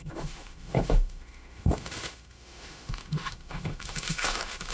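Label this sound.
card pack wrapper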